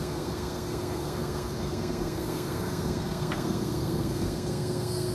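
Steady low hum of a distant engine over a low rumble, with a faint tick about three and a half seconds in.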